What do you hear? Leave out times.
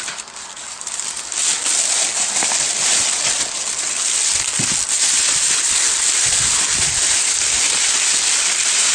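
Plastic bag crinkling and rustling as it is handled and shaken, coating the fish in flour for frying.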